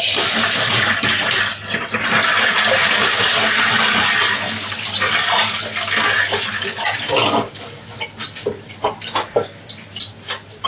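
Running water, like a kitchen tap, with small knocks and clicks of handling. The water stops about seven seconds in, leaving a few scattered clicks.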